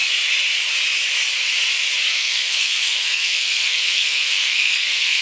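A colony of hundreds of flying foxes roosting in the trees, their squeaks and chatter merging into a dense, steady, high-pitched din without a break.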